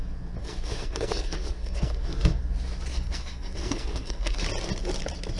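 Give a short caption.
Cardboard packaging being handled: rustling and scraping of cardboard as a small white box and packing pieces are lifted out of a cardboard shipping box. There are scattered knocks.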